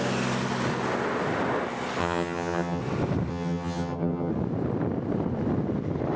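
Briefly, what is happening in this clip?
Tractor diesel engine running while driving along the road, loud and steady, with wind buffeting the microphone.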